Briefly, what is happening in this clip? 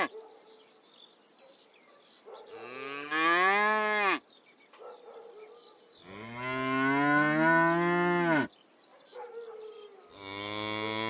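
Cows mooing.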